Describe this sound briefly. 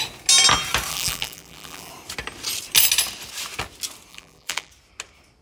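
Metal clinks and knocks of the gauge wheel being handled onto a John Deere drill opener.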